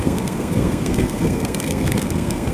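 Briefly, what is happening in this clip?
Steady, loud rush of wind and heavy rain on a motorcycle rider's action-camera microphone at highway speed, about 100 km/h, a dense low rumble with no distinct events.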